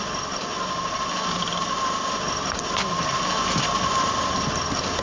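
Car engine running at low speed as a car pulls into the road, with a steady high whine behind it and a few light ticks.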